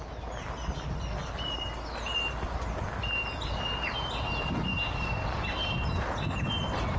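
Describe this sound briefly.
Forest ambience fading in: many birds calling over a steady background hiss.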